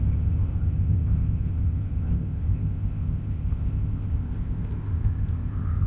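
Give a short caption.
Airbus A380 cabin during the takeoff roll.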